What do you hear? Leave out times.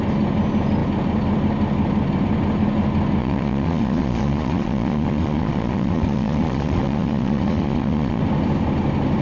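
The Cummins ISL9 diesel engine of a NABI 40-SFW transit bus, heard from on board, running with a steady low drone.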